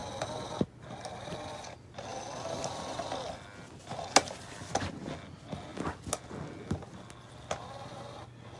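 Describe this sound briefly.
Scattered clicks, knocks and fabric rustles from a SmartyKat Hot Pursuit cat toy as cats paw at its plastic base and nylon cover.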